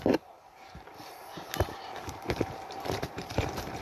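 Irregular knocks and taps of small objects being set into a cardboard box, the loudest a sharp knock just after the start, followed by scattered lighter taps.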